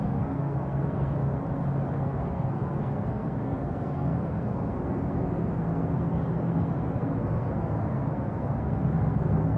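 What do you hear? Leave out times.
Outdoor ambience: a steady low drone of distant engines that swells a few times.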